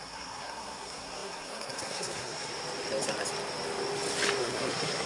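Crickets chirping in a steady, high-pitched trill, with a couple of faint knocks in the second half.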